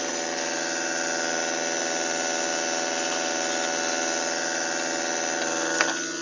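Airbrush compressor running steadily, a motor hum under a continuous hiss of air as the airbrush mists thinned black paint. A single sharp click about six seconds in.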